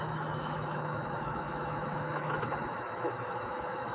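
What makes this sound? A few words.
truck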